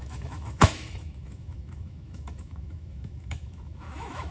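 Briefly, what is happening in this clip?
A hard-shell suitcase being handled.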